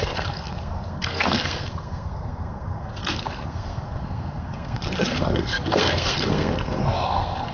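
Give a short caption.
Hooked brook trout splashing and thrashing at the surface of a stream as it is played to a landing net, an irregular run of sharp splashes over a steady low rumble.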